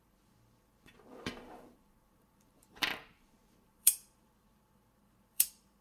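5 mm magnetic balls being handled and snapped together: two softer rustling clatters, then two sharp metallic clicks about a second and a half apart as pieces snap into place.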